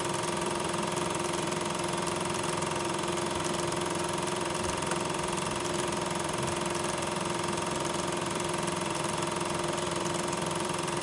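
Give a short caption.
A loud, steady mechanical drone with constant hum tones, unchanged from shot to shot: the running noise of the projector that played the silent regular 8mm film during transfer, not the trains in the picture.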